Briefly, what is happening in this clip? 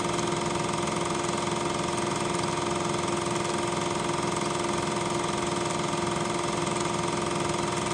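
Steady, unchanging running hum of an 8 mm film projector during transfer, with a constant tone through it. It does not follow the trolleys on screen.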